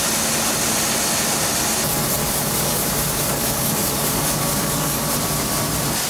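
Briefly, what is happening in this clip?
Rice mill machinery running: a steady mechanical drone of belt-driven pulleys and motors, with a steady low hum.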